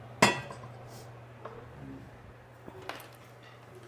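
Stainless steel saucepan set down on a glass-top stove: one sharp metallic clank with a short ring about half a second in, then a few light clinks.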